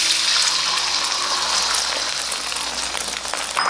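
Whisked eggs sizzling in hot oil in a wok over high heat, a steady hiss that eases slightly as the egg begins to set.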